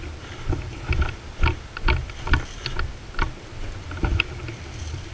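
Footsteps on a gritty, debris-strewn concrete floor: a series of irregular scuffing knocks, about two a second, as the camera wearer walks through the building.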